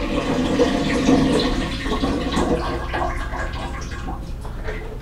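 Kitchen tap running water into the sink, stopping about four seconds in.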